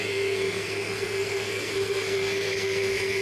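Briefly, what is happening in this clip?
Steady electric whir of a 3D printer's cooling fans, with a constant mid-pitched tone and a low hum.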